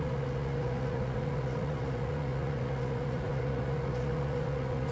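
Steady low hum with a faint higher tone and an even hiss under it: background noise of the recording, with no distinct event.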